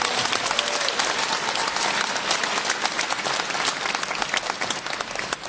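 Audience applauding, many hands clapping together, fading near the end.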